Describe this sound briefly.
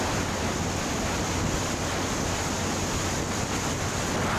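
Loud, steady wind rush on the microphone from a motorcycle at highway speed, with the motorcycle's engine and road noise running underneath.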